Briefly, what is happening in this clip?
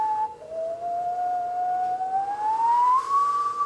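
A person whistling pure notes with short pauses between them: two held notes.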